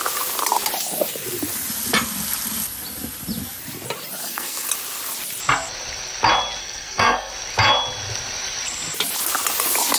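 A long wooden paddle stirring onions and tomatoes frying in oil in a large aluminium pot, scraping and sizzling, with sharp knocks of wood on the pot, three loudest about six and a half to eight seconds in.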